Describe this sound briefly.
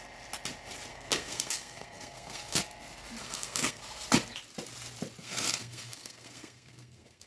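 Gift packaging crinkling and rustling as a present is unwrapped by hand.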